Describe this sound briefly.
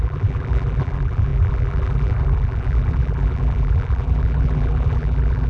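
Motor of a small aluminium river boat running steadily under way, a constant deep drone with water rushing past the hull.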